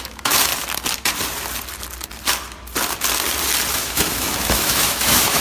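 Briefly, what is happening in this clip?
Irregular crinkling and rustling, with scattered short knocks and clicks.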